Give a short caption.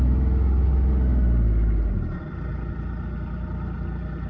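A few light knocks.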